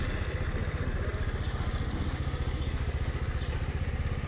歷坵部落, 金峰鄉金崙林道 - In the streets of Aboriginal tribes
In the streets of Aboriginal tribes, Bird cry, traffic sound, Dog barking
Taitung County, Jinfeng Township, 金崙林道, 1 April 2018